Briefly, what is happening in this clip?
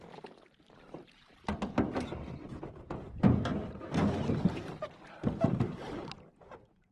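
Water splashing and sloshing as a small trout is netted and handled in a landing net at the side of an aluminium jon boat, with sharp knocks among the splashes.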